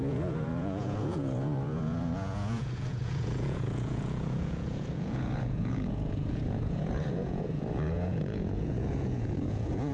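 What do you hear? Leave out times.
Enduro dirt bike engines revving up and down under load as the bikes clamber over logs and through mud, with several bikes running at once in places.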